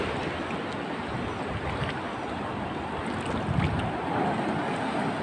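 Shallow seawater lapping and washing in a steady rush, with wind on the microphone.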